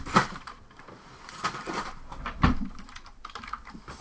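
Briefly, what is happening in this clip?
Foil-wrapped trading-card packs being handled and set down in a stack on a tabletop: scattered light taps and clicks.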